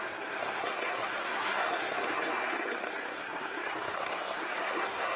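Helicopter hovering and creeping sideways as it is repositioned onto a yacht's forward helipad, its rotor and turbine running steadily.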